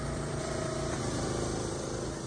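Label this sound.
engine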